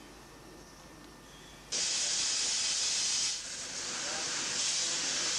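Steam hissing loudly from low at the front of saddle-tank steam locomotive No. 68012, where its cylinder drain cocks are blowing off. It starts abruptly about a third of the way in, eases briefly, then builds again.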